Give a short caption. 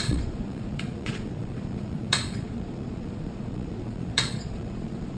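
Scissors snipping small hard plastic mold pieces.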